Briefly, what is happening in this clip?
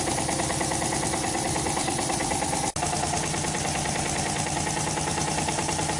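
Homemade compressed-air-driven model steam engine made from a KLG spark plug, running with twin flywheels: a rapid, even chuffing of exhaust puffs at a steady speed.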